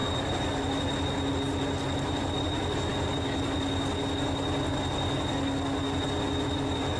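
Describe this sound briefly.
Diesel-electric multiple unit, Hastings DEMU 1001, standing and idling: a steady, even engine throb with a constant high whine over it.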